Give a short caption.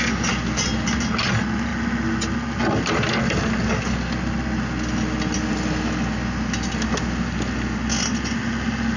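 Komatsu PC78US mini excavator's diesel engine running steadily while the bucket digs a trench, with repeated scraping, crunching and sharp knocks of the bucket against soil and stones.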